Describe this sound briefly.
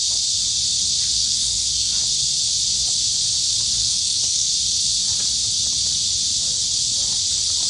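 Steady, loud high-pitched drone of cicadas in the trees, with faint scattered ticks beneath it.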